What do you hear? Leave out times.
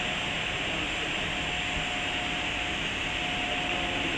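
Steady whirring hum and hiss of running PCB assembly machinery, with a constant mid-pitched tone and a few faint clicks.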